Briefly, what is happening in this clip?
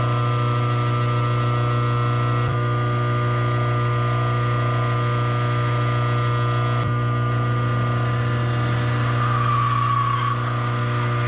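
Metal lathe running with a steady motor and gear hum while a drill or boring tool cuts into the inside of a steel workpiece.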